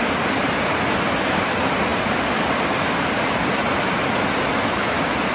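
Mountain stream tumbling down a rocky cascade between snowbanks: a steady rush of falling water.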